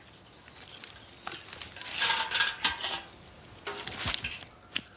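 Water being drawn by hand into a metal pail and the pail lifted: splashing and sloshing water with the clatter of the metal pail and its handle, in a few short bursts, the loudest about two seconds in.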